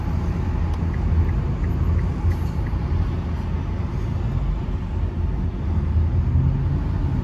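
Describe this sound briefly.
Inside the cabin of a Nissan Leaf electric car driving slowly.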